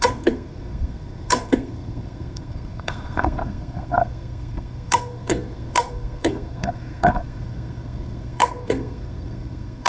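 A/C compressor clutch clacking in and out as its coil is switched on and off through a jumpered A/C relay socket. About a dozen sharp metallic clicks come at uneven intervals, several in quick pairs, each with a short ring.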